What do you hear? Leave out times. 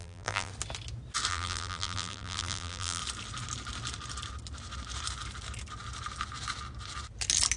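Thick pink slime stretched and pulled apart by hand, giving soft crackles and small tearing pops.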